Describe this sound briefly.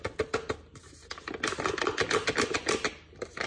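A shake-mix packet crinkling, with rapid crackles and taps as the powder is shaken out into a NutriBullet blender cup. It starts quietly.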